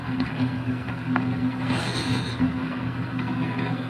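A steady low hum with faint background noise, fairly quiet, and a brief faint hiss about two seconds in.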